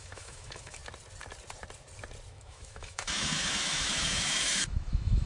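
Air hissing into a tyre for about a second and a half, starting and stopping abruptly, as the tyre is topped up. Faint clicks and handling noise come before it, and a few low thumps follow near the end.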